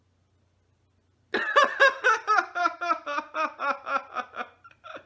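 A young man laughing heartily, starting about a second in: a quick run of laugh pulses, about five a second and falling in pitch, then a few softer ones near the end.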